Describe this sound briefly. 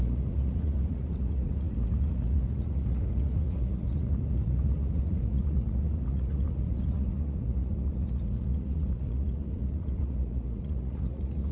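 Inside the cabin of a jet airliner on its landing roll-out with the ground spoilers raised: a loud, steady, deep rumble of the aircraft running down the runway, easing off gradually as it slows.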